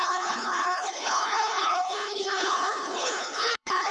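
A group of children reciting their lessons aloud all at once, many voices overlapping in a continuous chanting babble. The sound cuts out completely for a moment near the end.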